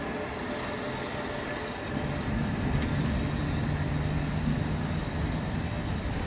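Passenger train pulling away along the track: a steady low rumble of wheels and the distant locomotive, which grows louder about two seconds in.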